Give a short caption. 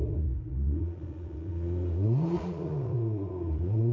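Cars with a modified exhaust, a Volvo XC90 2.9 twin-turbo and a Ford Mustang 3.8 V6, idling and being revved.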